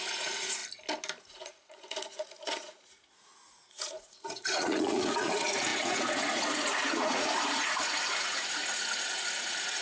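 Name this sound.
toilet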